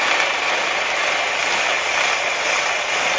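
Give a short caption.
A skew chisel planing a green-wood chair post that is turning on a foot-powered treadle lathe: a steady shaving noise from the cut, with the lathe's treadle mechanism running underneath.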